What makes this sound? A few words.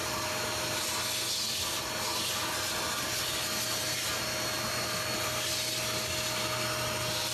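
vacuum cleaner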